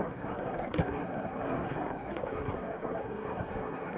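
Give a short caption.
Steady rush of wind over the microphone of a camera mounted on a road bike riding at race speed, with tyre and road noise.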